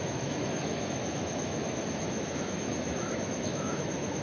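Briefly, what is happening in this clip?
A steady high-pitched buzz of insects in a mangrove, running evenly over a continuous low rushing noise.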